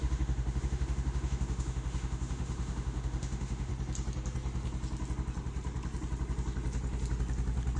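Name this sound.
motorcycle engine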